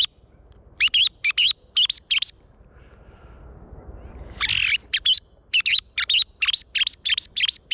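Rapid, loud, short high chirps of the kind thrushes give. A few come at the start, then about five between a half and two and a half seconds in, then a long run of a dozen or more from about four and a half seconds in.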